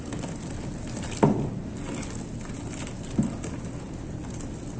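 Hot water from a stainless-steel kettle trickling and pattering faintly onto soap paste in a plastic tub, with two knocks about two seconds apart, the first the louder.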